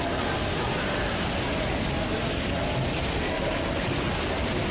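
Jacuzzi jets churning the pool water: a steady rushing of water and bubbles.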